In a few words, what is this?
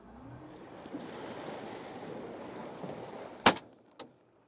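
shotgun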